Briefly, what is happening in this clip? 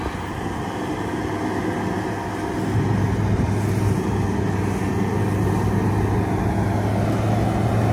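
Ford Ranger's 2.2 four-cylinder turbo diesel revving up and held at high revs while the rear tyres spin in loose red dirt, spraying it, with the rear differential locked.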